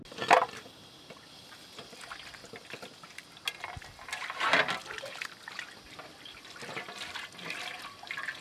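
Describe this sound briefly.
Water poured over a rack of raw lamb ribs as they are rinsed by hand, splashing and trickling unevenly onto a metal tray.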